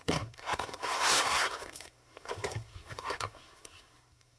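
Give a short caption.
Handling knocks on a wooden end-grain cutting board.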